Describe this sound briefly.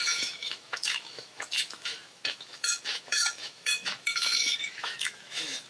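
Metal fork clinking and scraping against a ceramic plate while pasta is scooped up, many short ringing clinks at an irregular pace, with chewing in between.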